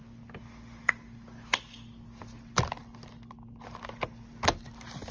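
A few separate knocks and taps of things being handled on a tabletop, the loudest about two and a half seconds in, over a steady low hum.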